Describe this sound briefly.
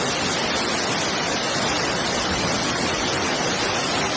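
Steady, even rushing noise like static or heavy spray, with no tone or rhythm.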